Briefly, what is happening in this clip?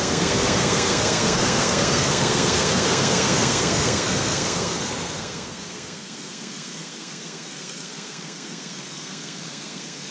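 Rushing water of river rapids.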